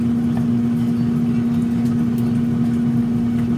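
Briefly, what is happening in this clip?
Air fryer's fan running with a steady hum and a constant low tone while it cooks.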